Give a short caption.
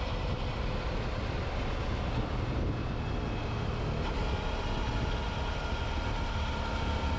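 Suzuki V-Strom 650 XT's V-twin engine running at a steady cruise, its faint whine drifting slightly in pitch under a heavy rumble of wind and road noise.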